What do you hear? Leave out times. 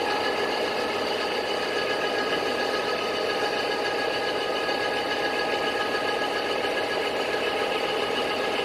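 Diesel locomotive engine idling at a standstill: a steady, even running hum with a held whine on top.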